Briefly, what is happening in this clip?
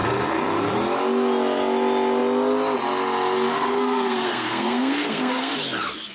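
Drag-racing pickup truck engines running loud at the starting line.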